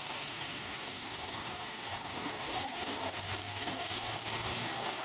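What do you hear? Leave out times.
G-scale Thomas the Tank Engine model locomotive running on garden railway track: a low motor whir under repeated high squeaks from the old, worn train.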